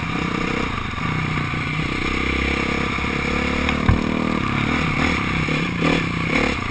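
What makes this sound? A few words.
dirt bike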